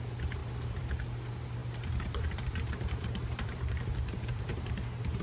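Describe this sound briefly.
Fingers typing on a MacBook laptop keyboard: quick, irregular key clicks, over a steady low hum.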